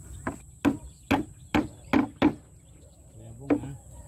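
A hammer driving nails through a wooden strip into the edge of a board: six sharp blows in quick succession, about one every half second, then a single blow near the end.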